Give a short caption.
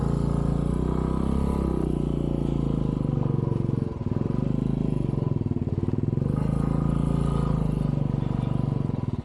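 Royal Enfield single-cylinder motorcycle engine running under load as it climbs a rough dirt track, with its steady pulsing thump.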